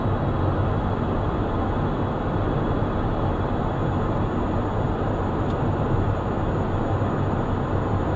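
Steady cockpit noise of a Cessna Citation 501 climbing at reduced climb power: a constant rushing of airflow and its twin Pratt & Whitney Canada JT15D turbofans, with faint high steady tones above it.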